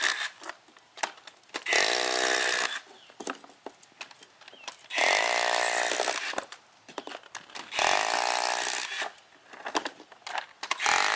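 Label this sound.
power driver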